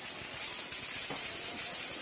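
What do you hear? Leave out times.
A ground fountain firework spraying sparks: a loud, steady hiss with dense crackling.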